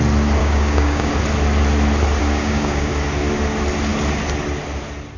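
A steady mechanical hum with an even hiss over it, as from a fan or cooling unit running, with a few faint clicks.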